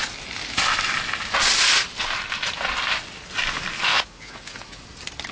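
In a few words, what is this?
foil crinkling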